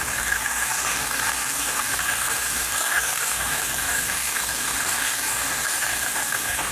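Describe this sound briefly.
Breaded chicken wings frying in olive oil in a pan, a steady sizzle and crackle, with a few brief louder clicks.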